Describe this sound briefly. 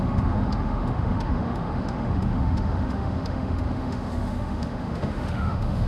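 Car engine and road noise heard from inside the cabin. It starts as a low idle at a stop.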